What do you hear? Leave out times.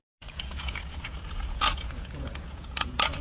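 Climbing perch (koi fish) being scaled and cut against the blade of a boti: irregular sharp scraping clicks as the blade catches the ash-coated scales.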